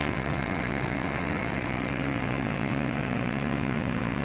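A river boat's engine running steadily under way: an even, low drone over a constant rushing hiss.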